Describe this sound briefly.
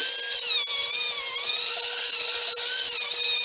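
A few small clicks and taps of metal parts being handled.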